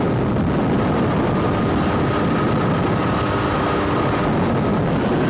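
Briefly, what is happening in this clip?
Open-cockpit ultralight aircraft's engine running steadily under loud wind rush on the approach to land.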